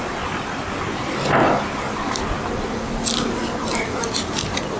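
Thin Bible pages being leafed through by hand: one louder page swish about one and a half seconds in, then light, crisp paper ticks and rustles.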